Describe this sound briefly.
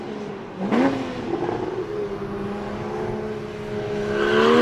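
Porsche Boxster GTS's 3.4-litre flat-six engine under hard driving. Its pitch climbs and falls several times as it accelerates and eases off, and some climbs end in a quick drop.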